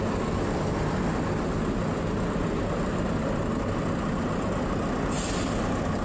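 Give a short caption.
Diesel engine of a Fiat-based Pilote motorhome running steadily at low speed.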